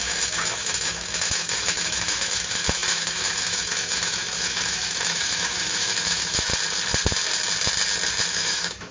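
MIG welder arc crackling and hissing steadily while welding a steel car chassis rail; the arc cuts off suddenly near the end.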